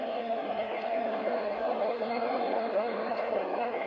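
MTH O-gauge model of the Union Pacific 4141 diesel locomotive running along three-rail track, giving a steady, even whir of motors and wheels with a constant hum.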